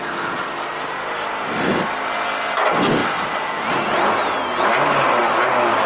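Peugeot 208 R2 rally car's 1.6-litre four-cylinder engine idling, heard from inside the cabin, then revved: a sharp loud burst about two and a half seconds in, followed by repeated blips with rising pitch.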